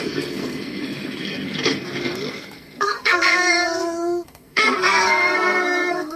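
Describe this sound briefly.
Teletubbies episode audio played through a computer's speaker.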